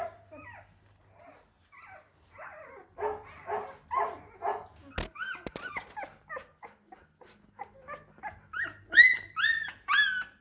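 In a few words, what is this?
puppy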